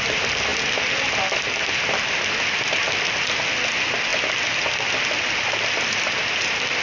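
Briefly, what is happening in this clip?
A steady hiss of outdoor noise, much like rain.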